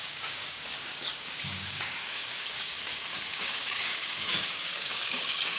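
Homemade pork sausage (linguiça) frying in a cast-iron pan on a wood-fired stove: a steady sizzle, with one sharp click a little before the end.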